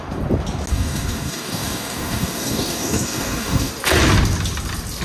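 A sliding glass door shoved along its track with a loud rolling rattle about four seconds in, then a sharp thump as it meets the frame near the end, over a steady hiss.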